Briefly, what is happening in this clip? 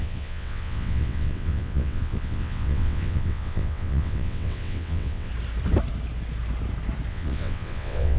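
Wind rumbling on the microphone aboard a boat, a steady low buffeting with a noise haze of wind and water over it.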